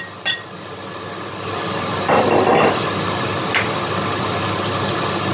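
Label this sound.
utensil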